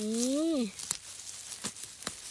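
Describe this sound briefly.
Dry fallen leaves and moss crackling and rustling under a gloved hand as a bolete mushroom is picked from the ground.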